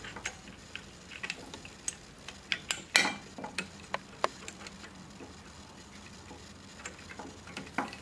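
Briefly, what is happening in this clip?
Small screws being turned by hand into the metal flange that clamps a heater into a glass water-still boiler: irregular light clicks and scrapes, with a few sharper clicks.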